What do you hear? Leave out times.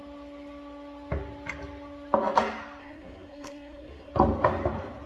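Scattered single clanks of steel tools and the part being handled on a steel welding table.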